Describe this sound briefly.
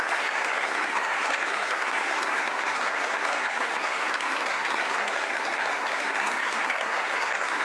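A crowd of people clapping steadily after a speech ends. The applause starts at once, holds an even level throughout, and carries no words.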